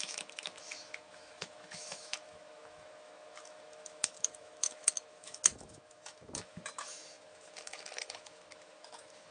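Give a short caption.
Denatured alcohol poured from a plastic cup into a fuel bottle.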